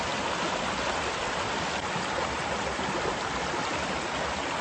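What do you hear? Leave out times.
A shallow, rocky stream rushing and babbling steadily.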